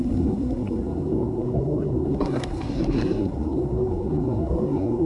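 Steady low wind and water noise around a small inflatable boat on open water, with a faint steady hum underneath. A short splashy hiss comes about two and a half seconds in, as a hooked fish is played beside the boat.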